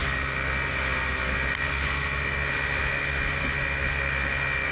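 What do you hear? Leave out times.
A-Stock hydroplane's stock outboard motor running hard at racing speed, heard from the boat, its pitch wavering and dipping briefly a couple of times, over the rush of water and spray against the hull. A few sharp knocks cut through now and then.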